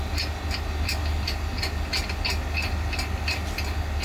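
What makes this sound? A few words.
flow meter fitting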